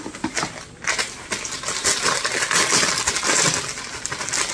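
Clear plastic wrapping crinkling and rustling irregularly as a shoulder strap is unwrapped from it. The handling grows busier about a second in.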